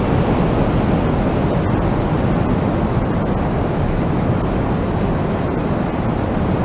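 Wind blowing steadily: a deep, even rush without gusts or breaks.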